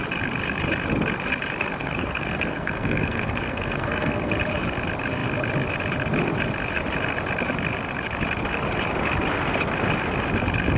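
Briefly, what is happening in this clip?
Wind buffeting the microphone of a small camera hanging from a kite.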